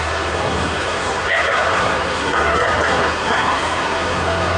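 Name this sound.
dog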